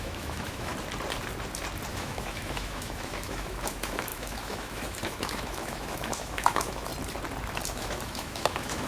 Mont-Saint-Guibert, Belgique - Very bad weather
A very bad weather in an abandoned factory. Microphones are hidden in a mountain of dusts and it's raining raining raining...